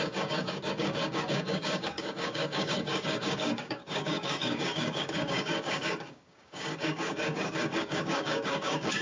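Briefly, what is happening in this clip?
Hand saw cutting wooden pegs flush with a wooden box side, in quick rhythmic strokes with short pauses.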